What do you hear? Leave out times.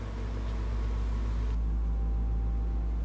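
A pickup truck door shuts with one sharp thud, over the steady low rumble of the truck's engine running.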